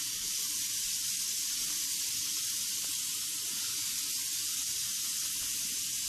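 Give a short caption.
Kitchen sink faucet running, its stream splashing onto a wet cat's fur and into the sink: a steady hiss.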